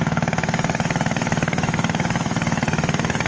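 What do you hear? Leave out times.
Small wooden boat's engine running steadily while underway at cruising speed, over a constant rush of water and wind.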